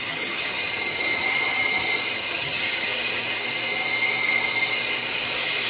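DMT Dia-Flat diamond lapping plate pressed against the spinning stone wheel of a Tormek wet grinder: a steady, high-pitched scraping hiss with a thin whine. The plate is cleaning the wheel's dirty surface.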